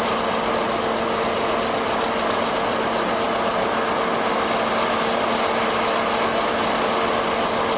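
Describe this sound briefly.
Diesel locomotive engine running under power, a steady drone with a humming tone, mixed with the noise of the train on the rails.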